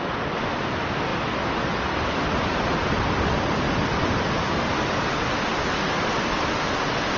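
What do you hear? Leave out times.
Surf breaking and washing up a flat sandy beach, a steady rushing noise with some low wind rumble.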